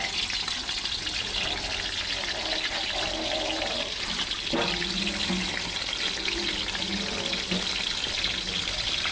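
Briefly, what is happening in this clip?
Small fish frying in hot oil in a wok over a wood fire.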